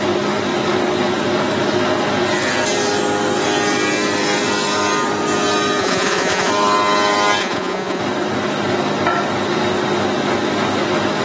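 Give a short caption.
Spindle moulder (shaper) running with a steady hum while a wooden board is pushed along its fence through the cutter.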